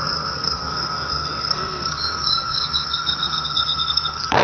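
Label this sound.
artillery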